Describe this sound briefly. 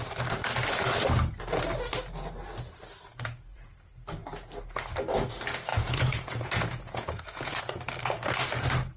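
Hands handling a plastic toy food set and its clear plastic packaging: irregular taps, clicks and knocks of hard plastic.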